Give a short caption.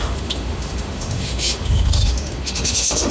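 European goldfinches chirping and twittering in a cage: many short scattered calls. A few brief louder thumps.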